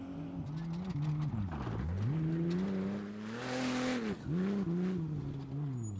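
Off-road race buggy engines revving hard, their pitch climbing and then dropping sharply several times as they shift through the gears under acceleration. About three and a half seconds in, a buggy passes close by with a loud rush of tyre and dirt noise.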